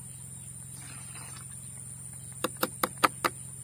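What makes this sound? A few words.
bottle cap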